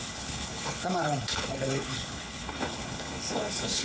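Shrimp frying in oil in a non-stick pan, a faint steady sizzle, as a spatula stirs them, with one sharp tap of the spatula on the pan about one and a half seconds in. A voice is heard briefly about a second in.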